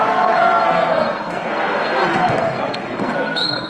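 Basketball game in a gym: spectators' voices throughout, with a ball bouncing on the hardwood. Near the end a short, shrill referee's whistle stops play.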